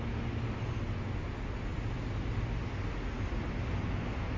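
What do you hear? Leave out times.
Electric commuter train standing at the platform with its doors shut, its equipment and air conditioning giving a steady hum.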